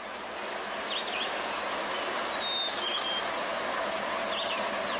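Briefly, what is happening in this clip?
Songbirds chirping and singing repeatedly over a steady outdoor hiss.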